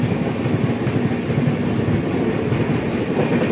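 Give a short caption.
Passenger train running on the rails: a steady rumble of wheels on the track, with a faint, broken high squeal through the first two-thirds.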